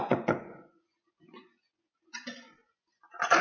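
A wire whisk tapped quickly against the rim of a mixing bowl, about four light knocks in the first half-second, shaking off pancake batter.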